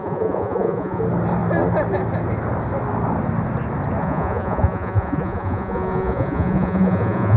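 A steady rushing outdoor noise, with faint voices in the background.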